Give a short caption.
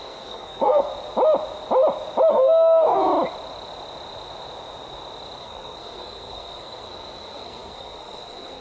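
A person's imitation of a barred owl's hoot, given as a locator call to make turkeys gobble: three rounds of quick hoots, each ending in a longer hoot that slides down in pitch.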